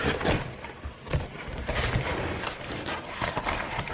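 Cardboard shipping box being opened by hand: packing tape and cardboard flaps rustling and scraping, with several sharp knocks.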